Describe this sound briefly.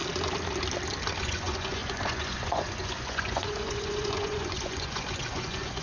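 Water trickling steadily from a fountain tap into a stone basin.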